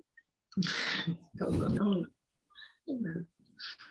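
Two short, loud bursts of a person's voice and breath, about a second and two seconds in, followed by fainter brief vocal sounds, heard over a video-call microphone.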